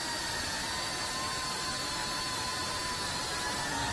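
FPV quadcopter's brushless motors and propellers heard through its onboard camera: a loud, high whine held at one steady pitch over the hiss of the props.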